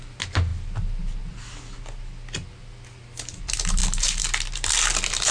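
A few light clicks of cards being handled, then the foil wrapper of a trading-card pack crinkling loudly as it is handled, from about three and a half seconds in.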